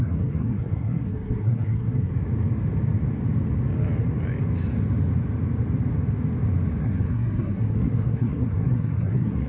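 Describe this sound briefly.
Steady low rumble of a car driving along a highway, heard from inside the cabin. A few brief short noises stand out.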